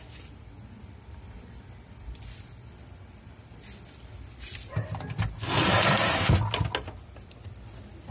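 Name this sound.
drawer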